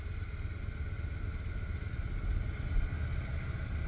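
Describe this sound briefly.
Harley-Davidson V-twin motorcycle running on the road, heard from its own handlebars, with other motorcycles riding close ahead.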